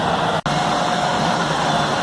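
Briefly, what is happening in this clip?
DIY 3D printer running: a steady hum of fans, with faint short whines from the stepper motors as the print head moves.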